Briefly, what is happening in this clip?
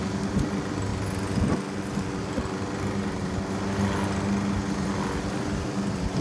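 Lawn mower engine running steadily while mowing grass, with scattered sharp ticks over its drone.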